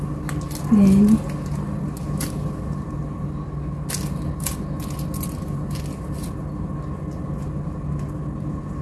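Thin plastic ice candy bags filled with liquid being handled and set down, giving scattered light crinkles and clicks over a steady low hum. A brief voiced "mm" about a second in.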